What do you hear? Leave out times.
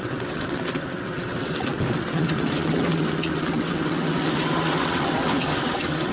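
Land Rover Defender's engine running at low revs, heard from inside the cab, its pitch rising and falling with the throttle. Scattered knocks and rattles come from the body and suspension as it crawls over a rutted mud track.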